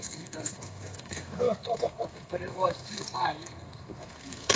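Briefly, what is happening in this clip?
Rattan swords striking shields, helmets and armor in SCA heavy-weapons combat.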